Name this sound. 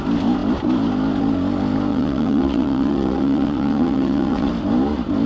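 dirt bike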